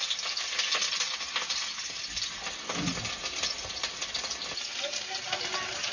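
Steady sizzling hiss dotted with small crackles at a wood-fired mud stove with a wok on it.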